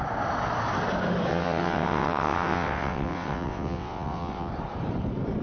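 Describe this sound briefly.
Wind buffeting the microphone: a steady low rumble.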